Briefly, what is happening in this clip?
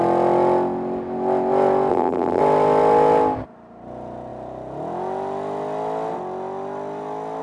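Audi RS 5 Cabriolet's 4.2-litre V8 accelerating hard through the gears: the engine pitch climbs again and again and drops at each upshift.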